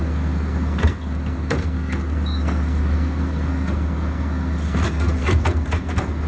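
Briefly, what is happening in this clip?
Crane Carrier garbage truck's diesel engine running steadily behind its Leach rear-loader packer body. Irregular clanks and bangs come from the cart tippers lifting and dumping plastic wheeled carts into the hopper.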